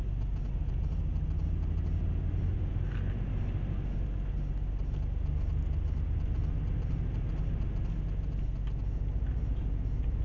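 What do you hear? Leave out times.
Lorry driving at a steady road speed: a continuous low engine drone with tyre and road rumble, the engine note drifting slightly up and down.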